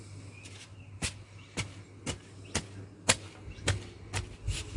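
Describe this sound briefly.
Gloved hands digging in loose garden soil.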